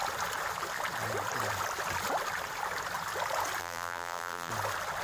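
A crowd of pond fish splashing and churning at the surface as they feed, a steady busy spatter of many small splashes.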